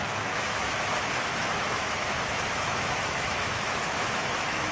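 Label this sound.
noise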